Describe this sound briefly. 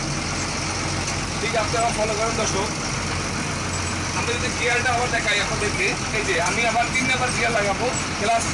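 Double-decker bus engine running steadily as the bus drives, heard from inside the driver's cab. A man's voice talks over it at times.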